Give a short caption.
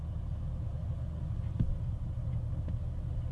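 Cargo ship M/S Westborg's diesel engine running with a steady low rumble as the ship comes in to berth.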